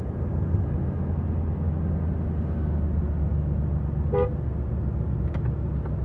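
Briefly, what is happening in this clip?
Car driving, heard from inside the cabin: a steady low hum of engine and tyre noise.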